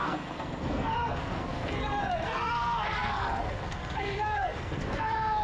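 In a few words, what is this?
shouting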